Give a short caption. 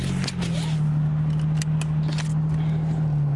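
Toyota pickup truck's engine running with a steady low hum, heard from inside the cab.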